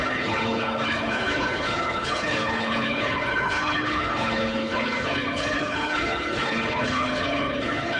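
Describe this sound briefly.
A ring of eight church bells, mostly cast by John Taylor and Co with two trebles from the Whitechapel Bell Foundry, in full-circle change ringing. The bells strike one after another in a steady, continuous sequence, heard from the ringing floor inside the church.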